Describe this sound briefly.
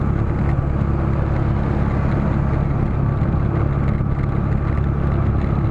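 Steady engine hum and road noise of a vehicle moving in highway traffic, heard from on board.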